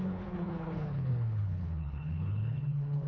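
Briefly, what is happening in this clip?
Cars on a race circuit going past at speed, engines running hard.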